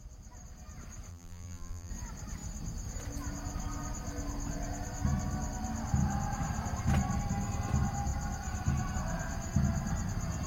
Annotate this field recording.
People singing and drumming somewhere in the village, a motorcycle passing by and sounds of cutlery on table. Recorded with a Sound Devices 702 field recorder and a modified Crown - SASS setup incorporating two Sennheiser mkh 20 microphones.